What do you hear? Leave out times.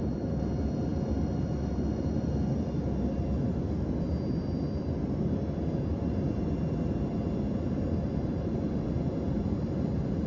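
Cabin noise aboard an Embraer ERJ-145 regional jet: a steady dense rumble and rush with high whining tones from its rear-mounted Rolls-Royce AE 3007 turbofans, the whine shifting a few times.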